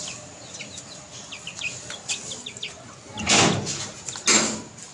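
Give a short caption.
Aseel rooster clucking in short, scattered calls while it feeds.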